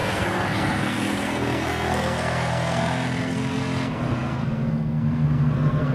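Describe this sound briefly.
Several hobby stock race cars running at racing speed on an oval track, their engines revving up and down as they pass and work through the corners.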